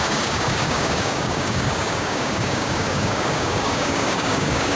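Sea waves washing and foaming over rocks along the shoreline, a steady surf, with wind buffeting the microphone in gusts.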